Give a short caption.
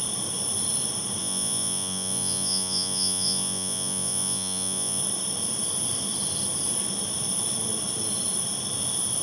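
Night chorus of crickets and other insects: steady high-pitched shrilling at several pitches.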